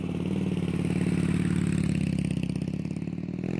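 Harley-Davidson 96 cubic inch air-cooled Twin Cam V-twin running through a Vance & Hines 2-into-1 exhaust. It swells louder toward the middle with a blip of throttle, then eases back.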